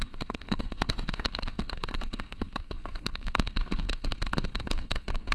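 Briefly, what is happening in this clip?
Wind buffeting and a rapid run of knocks and rubbing from an action camera strapped to a running French Bulldog's harness, jolted by the dog's stride.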